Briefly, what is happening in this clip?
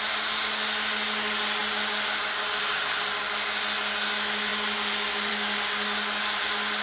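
Random orbital sander with an 80-grit disc spinning up and running steadily against a wood and epoxy-resin board.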